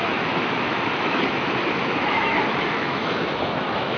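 Flash-flood water rushing fast over a street, a steady loud churning roar without a break.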